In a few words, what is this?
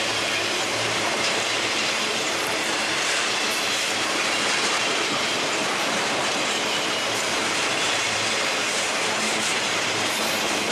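freight train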